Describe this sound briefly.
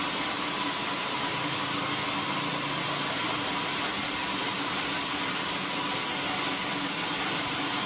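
Band sawmill running steadily while its blade saws lengthwise through a thick slab of hardwood, a continuous machine hum and cutting noise.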